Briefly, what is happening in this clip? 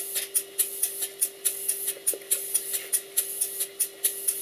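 Stuart Twin Victoria twin-cylinder model mill engine running on compressed air, with a fast, even beat of exhaust puffs.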